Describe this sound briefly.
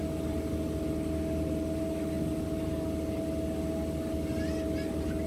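A water taxi's inboard engine running at a steady cruising drone, a low rumble with a constant hum and a thin high whine over it.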